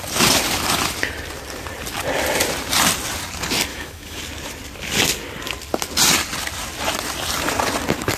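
Scattered footsteps crunching on dry ground and leaf litter, with a few sharper clicks and snaps.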